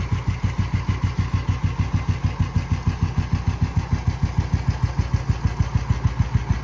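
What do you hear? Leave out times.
1954 Royal Enfield G2 Bullet's 350 cc single-cylinder four-stroke engine idling.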